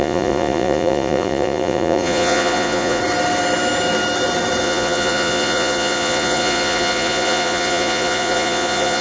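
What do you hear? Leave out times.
Bandsaw running with a steady hum.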